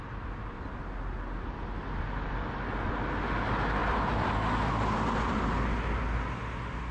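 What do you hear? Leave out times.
Road traffic: cars passing one after another, their tyre and engine noise swelling and fading.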